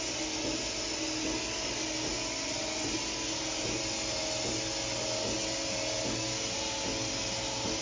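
Steady hum and hiss of an idling INDEX MS22C CNC multi-spindle screw machine: a strong even hiss over several steady hum tones, with a few faint small knocks.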